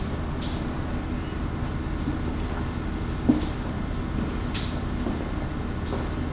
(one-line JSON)
{"title": "Martin Buber St, Jerusalem - A Shelter at Bezalel Academy of Arts and Design", "date": "2019-03-25 14:50:00", "description": "A Shelter at Bezalel Academy of Arts and Design.\nRoom tone, some quiet sounds.", "latitude": "31.79", "longitude": "35.25", "altitude": "805", "timezone": "Asia/Jerusalem"}